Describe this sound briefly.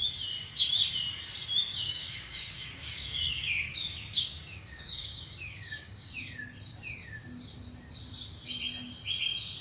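Songbirds singing: a dense, continuous chorus of quick falling chirps and trills, with a faint steady high note underneath.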